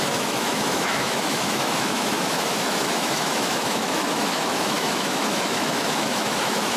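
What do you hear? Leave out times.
Hail and rain pouring down onto paving, a dense steady hiss.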